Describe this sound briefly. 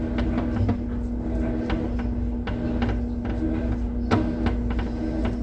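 Basting brush dabbing barbecue sauce onto chicken wings on a wire baking rack, giving small irregular clicks and taps against the rack and pan, over a steady low hum.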